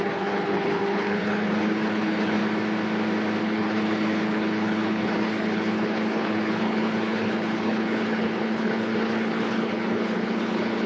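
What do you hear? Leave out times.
Motorboat engine running steadily under way while towing, over a hiss of wake and wind.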